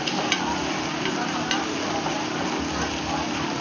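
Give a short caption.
Food frying in hot oil with a steady sizzle, with a few scattered clicks of a utensil against the pan.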